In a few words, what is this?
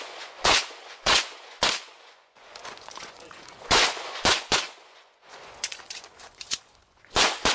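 handgun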